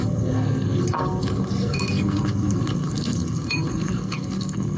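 Metal fork and spoon clinking against a bowl as ramen noodles are stirred and lifted: a sharp clink about a second in, another just before four seconds, and a few lighter taps, over a low steady hum.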